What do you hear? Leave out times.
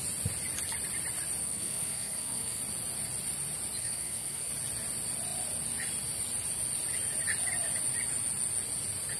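Open-air marsh ambience.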